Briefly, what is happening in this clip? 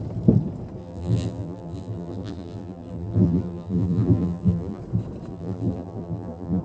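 Car driving slowly on a rutted dirt road, heard from inside the cabin: a steady low rumble with irregular thumps and knocks as the wheels drop into ruts and potholes.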